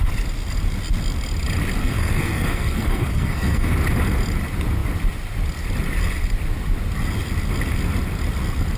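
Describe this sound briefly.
Water sloshing and splashing around a sit-on-top kayak on the open ocean.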